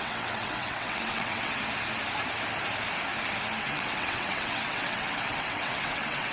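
Waterfall water rushing down a rock face in a steady, even roar. Near the end the sound drops slightly and softens into a smaller cascade tumbling over rocks.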